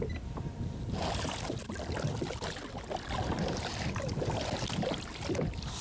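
Water lapping and slapping against a fishing kayak's hull in irregular small splashes and knocks, busier from about one and a half seconds in, with wind rumbling on the action camera's microphone.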